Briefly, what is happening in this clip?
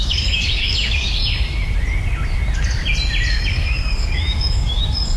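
Several songbirds singing and chirping at once, many short overlapping warbles and trills, over a steady low rumble.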